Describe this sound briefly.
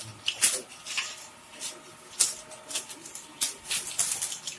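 Two-shaft shredder shredding plastic medical waste: a steady motor hum under dense, irregular crackling and snapping as the plastic is torn and the pieces drop onto the pile.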